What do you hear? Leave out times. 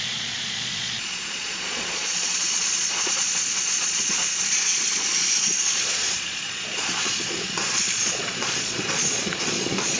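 Miniature live-steam tank locomotive hissing steam, with steam blowing from around its cylinders.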